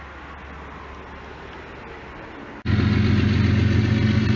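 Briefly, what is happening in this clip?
A faint outdoor rumble of a truck passing on the road.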